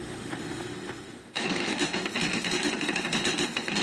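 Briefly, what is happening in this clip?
Clams, fish and shrimp steaming in a covered tajine pot: a steady hiss with a low hum.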